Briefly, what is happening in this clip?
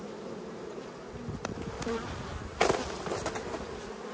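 Steady, wavering hum of a crowded honeybee colony buzzing in an open Langstroth hive.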